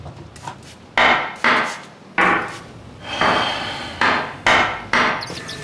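Rough scrubbing strokes on a hard surface, about seven of them and irregularly spaced, each starting sharply and fading.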